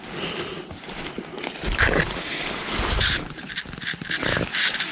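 Rustling and crunching in dry pine-needle forest litter from footsteps and a hand pushing through the needles, a handful of separate crunches with the loudest about three seconds in.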